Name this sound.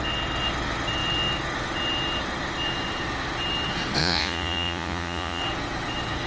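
reversing alarm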